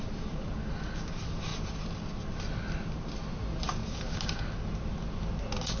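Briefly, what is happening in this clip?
A sheet of paper being folded and creased by hand: soft rustling and crinkling with a few sharp clicks, over a steady low hum.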